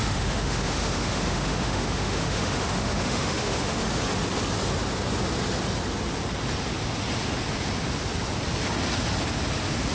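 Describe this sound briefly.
Ocean surf breaking on a rocky shore.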